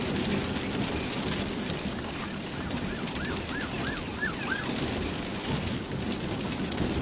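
Heavy rain hitting a moving car, with tyre noise on a wet road. A faint, quick rising-and-falling tone repeats about six times in the middle.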